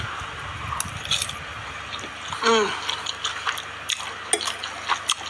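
A woman eating spaghetti from a bowl with a fork: scattered small sharp clicks and chewing noises, with one short hummed vocal sound falling in pitch about three seconds in.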